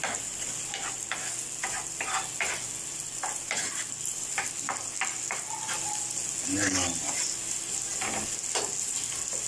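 Chopped onion and carrot sizzling in margarine in a frying pan, with a wooden spoon scraping and knocking against the pan as it is stirred.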